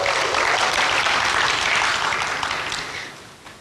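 Audience applauding, dying away about three seconds in.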